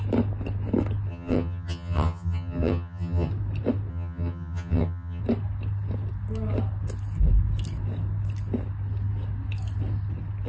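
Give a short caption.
Close-up crunching bites and chewing of a dry Mexican edible clay stick.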